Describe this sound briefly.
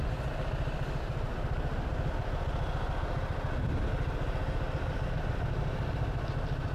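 Motorcycle engine idling steadily.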